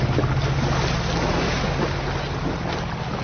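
Water splashing and churning as two people run and wade through a shallow river, over a steady low tone that fades away.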